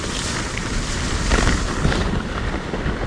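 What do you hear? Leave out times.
Wind buffeting the microphone.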